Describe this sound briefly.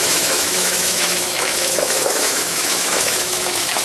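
Vacmaster upright vacuum cleaner running on carpet: a steady motor whine under a continuous crunching rattle of small hard debris being sucked up through the nozzle and hose.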